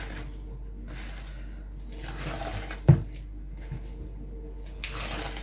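Thick banana bread batter squelching as it is mixed by hand in a plastic bowl, in soft squishes every couple of seconds, with one sharp knock about three seconds in.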